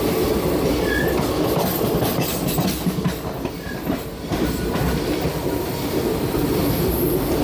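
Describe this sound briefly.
Indian Railways express train running, a steady rumble with wheels clattering over the rail joints.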